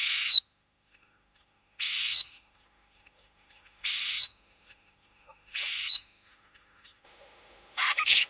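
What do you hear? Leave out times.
Somali fiscal (Lanius somalicus) calling.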